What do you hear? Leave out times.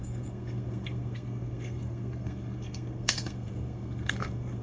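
Small Pomeranian-Chihuahua mix chewing dry kibble, with a few sharp, scattered crunches over a steady low hum.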